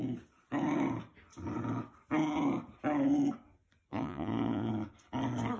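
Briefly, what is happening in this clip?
Bernedoodle puppy play-growling while it tugs on a rope toy.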